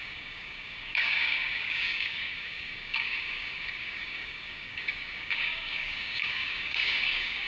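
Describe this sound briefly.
Ice hockey skate blades scraping and hissing on the ice, with several sharp clacks of sticks and puck.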